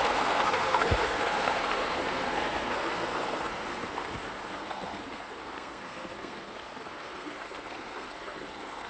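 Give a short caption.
Steady rush of water falling and splashing, the sound of pool sheer descents and bubblers running.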